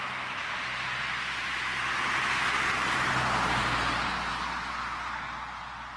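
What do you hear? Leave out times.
Road traffic passing.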